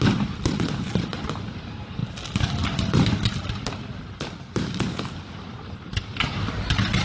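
Aerial fireworks display: rapid, irregular sharp cracks and bangs from shells and comets going off overhead, coming in clusters with short lulls between them.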